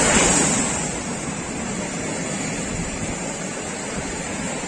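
Sea surf washing on the beach, with wind on the phone's microphone; a wave swells louder in the first second, then the wash goes on steadily.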